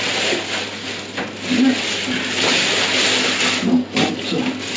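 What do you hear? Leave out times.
Clear plastic wrapping crinkling and rustling in uneven bursts as it is pulled off a steel PC case.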